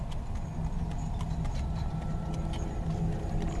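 Street ambience of horse-drawn traffic: a low, steady rumble with faint, scattered hoof-like knocks.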